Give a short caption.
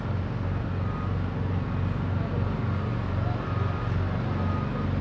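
A low, steady engine-like rumble running throughout.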